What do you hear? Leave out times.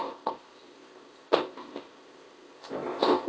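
Hard plastic Beyblade parts handled and set down on a table mat: a few sharp clicks and taps.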